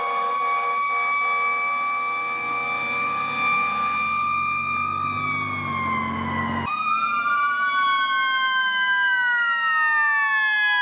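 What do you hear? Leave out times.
Fire rescue truck sirens.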